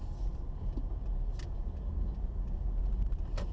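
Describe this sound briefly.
Steady low rumble of a car's engine and tyres heard from inside the cabin while driving slowly, with a few short clicks scattered through it.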